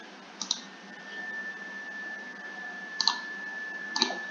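Three sharp computer-mouse clicks, spaced out, over faint room hiss with a thin steady high whine.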